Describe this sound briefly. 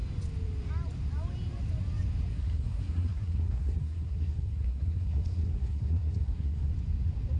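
Cabin noise inside a four-engined Airbus A380 during its take-off roll: a steady low rumble from the engines and the wheels on the runway, growing louder as the aircraft gathers speed.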